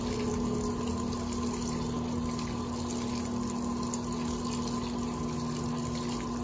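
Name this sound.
washing machine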